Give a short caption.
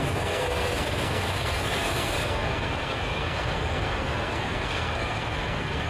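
Bogie ballast wagons of an engineering train rolling past with a steady rumble.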